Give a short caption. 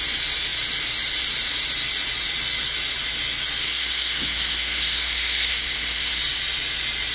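Stovetop pressure cooker at pressure, steam hissing steadily from its valve.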